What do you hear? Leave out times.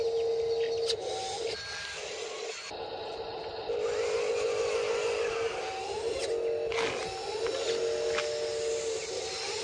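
Electric motors of a Huina 583 RC wheel loader whining in stop-start bursts as it drives and works its arm and bucket.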